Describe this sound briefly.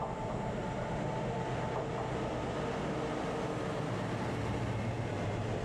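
Freight train of hooded steel-coil wagons rolling past at speed, with a continuous clatter of wheels over the rails.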